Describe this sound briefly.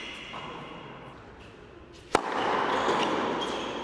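Tennis rally on an indoor hard court: sharp racket strikes and ball bounces echoing around a large hall, with short high sneaker squeaks on the court between shots.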